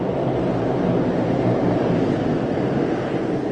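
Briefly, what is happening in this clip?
De Havilland Canada Dash 7's four turboprop engines running, a steady propeller drone with a low hum.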